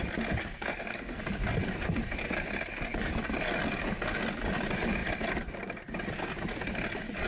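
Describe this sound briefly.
Mountain bike ridden over rocky singletrack: tyres rolling and crunching over rock and dirt, with the bike's chain and parts rattling and clicking throughout.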